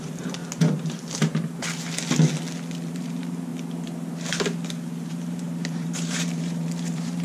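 Hard plastic dash trim panels being handled: a few sharp clicks and knocks, the loudest about a second in and again about two and a half seconds in, with some crinkling of bubble wrap, over a steady low hum.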